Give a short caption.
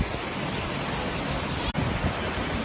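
Steady rush of surf breaking on a beach, mixed with wind blowing on the microphone.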